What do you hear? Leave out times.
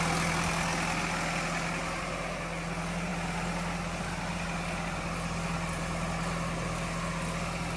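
JCB 3DX backhoe loader's diesel engine running as the machine is driven and its loader worked.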